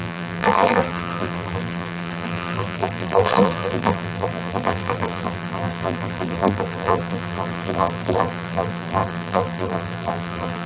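Metal clicks and clanks of a can seamer's chuck tooling being threaded back onto its stainless steel shaft. There are a couple of louder clatters near the start, then a steady run of light ticks, a little under three a second.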